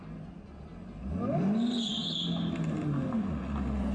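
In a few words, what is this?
car engine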